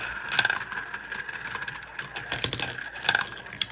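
Glass marbles rolling round a plastic funnel bowl of a toy marble run, a steady rolling sound broken by many quick clicks as they knock against the pegs and each other.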